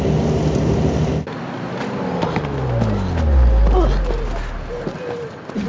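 A car engine running steadily, heard from inside the cabin of an old car, cut off suddenly about one and a half seconds in. Then a vehicle's low hum falls steadily in pitch as it passes, loudest midway and fading out, with a few light knocks.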